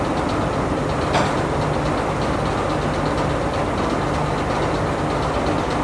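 Steady machine noise: a low hum with a fast, even ticking, running throughout, and one sharp knock about a second in.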